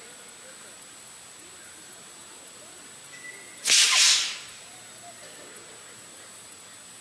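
Homemade pneumatic air cannon, built on a fire-extinguisher tank charged to about 100 psi, firing once about halfway through: a sharp pop followed by a rush of escaping air that dies away within about half a second.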